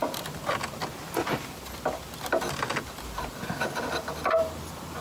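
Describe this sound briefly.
Scattered light clicks and taps of hand-handled parts as a diverter valve is fitted against the turbocharger of an engine.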